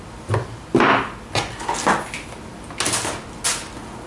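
Heathkit IM-13 VTVM test probe and its leads being handled on a wooden workbench: a sharp knock about a second in, then several lighter clicks and rustles.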